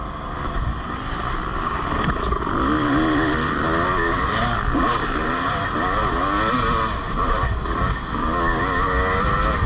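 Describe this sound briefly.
Off-road race vehicle engine revving up and down over and over as the throttle is opened and closed.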